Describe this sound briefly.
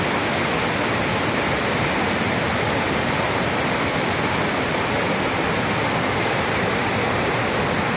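Rushing water of a rocky stream, a steady full rush over boulders.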